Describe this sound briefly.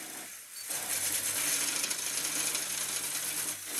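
A Korpro coring cutter on a One Way coring system cutting into a spinning bowl blank on a wood lathe: a loud, rough cutting noise as ribbons of chips stream off, with the lathe's steady hum underneath.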